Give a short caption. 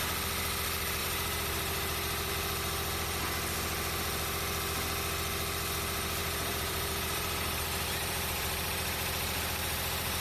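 Multi-spindle CNC needle winding machine for brushless-motor stators running at speed.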